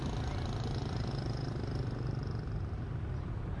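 Street traffic with motorbike engines running, a steady low hum.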